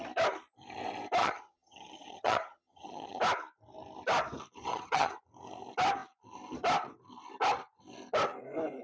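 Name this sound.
dog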